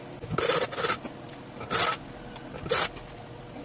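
Cordless drill-driver running in short bursts, about one a second, driving screws into a washing machine clutch assembly.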